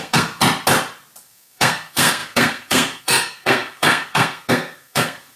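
A small metal saucepan used as a hammer, knocking picture-hook nails into a wall. There are about fifteen sharp knocks in two runs of roughly three a second, with a short pause after the first second, and they stop a little after five seconds in.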